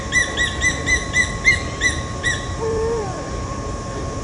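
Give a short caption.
A bird calling.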